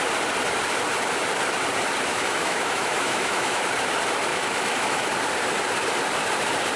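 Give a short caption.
Steady rush of river water pouring over low, stepped rock-ledge falls into white-water rapids.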